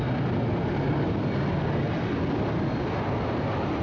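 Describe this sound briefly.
Jet engines of a Frontier Airlines airliner rolling down the runway after landing: a loud, steady rushing noise with no breaks.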